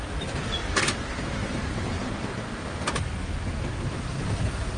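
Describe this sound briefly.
Steady low rumble of street traffic, with a handful of sharp clicks scattered through it.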